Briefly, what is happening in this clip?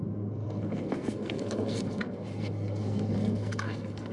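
Wind rumbling on the microphone and water slapping the kayak, with scattered small knocks.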